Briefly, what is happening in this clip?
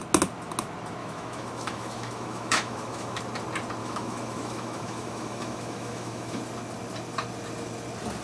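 Plastic spoon stirring soup in a metal cooking pot, knocking against the pot's sides in scattered sharp taps.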